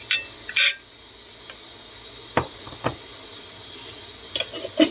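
Metal cutlery clinking against a plate during a meal: a handful of separate sharp clinks, with a quick cluster of them near the end.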